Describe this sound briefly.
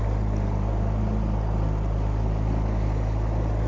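Boat's outboard motor running steadily under throttle, straining against a snagged crab-pot line to drag the pot free of the seabed. Water churns in the prop wash.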